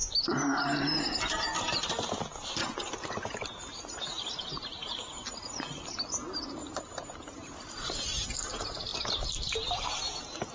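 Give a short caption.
Small birds chirping and twittering.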